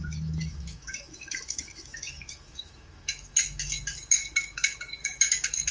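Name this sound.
utensil clinking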